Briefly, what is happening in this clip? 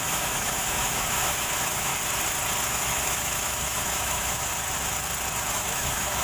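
Komatsu PC78US excavator's diesel engine running steadily, a constant dense drone with no hammering strokes.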